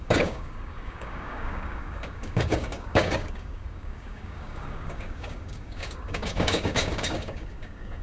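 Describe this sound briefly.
Wooden fence gate being rattled and worked open: irregular sharp clicks and knocks of the latch and boards, some single and some in quick clusters, over a steady low hum.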